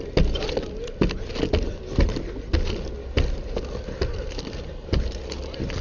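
Lineman's climbing gaffs stabbing into a wooden utility pole while climbing down it: a steady run of sharp thuds, roughly one or two a second.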